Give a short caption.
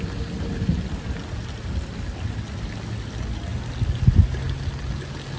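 Steady rain falling on water and wet ground, with a low rumble underneath.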